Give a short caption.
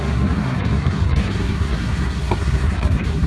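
Diesel multiple unit, a DB Class 642 Desiro, running out of the station with its diesel engines working and the wheels rolling on the rails.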